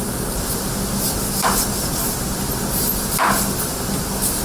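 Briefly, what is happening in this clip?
Kitchen knife slicing through a honeydew melon into wedges.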